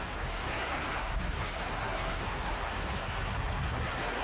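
Outdoor ambience with a low rumble of wind on the microphone and a faint steady hiss, over which a faint high tone swells and fades repeatedly.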